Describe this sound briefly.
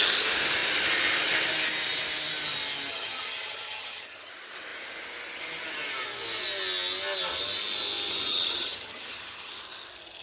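Angle grinder with a cut-off disc cutting through steel angle iron.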